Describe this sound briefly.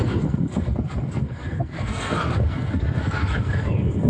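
Wind buffeting the microphone on a moving motorcycle, gusting unevenly, over the low running noise of the bike and its tyres on the road.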